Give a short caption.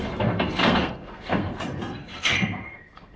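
Steel pipe livestock pens and a stock trailer banging and clanging as cattle are loaded, a string of irregular knocks.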